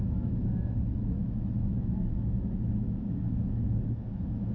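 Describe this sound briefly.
Steady low drone inside the economy cabin of a Boeing 777-300ER, the airliner's engines and passing air heard through the cabin walls at an even level.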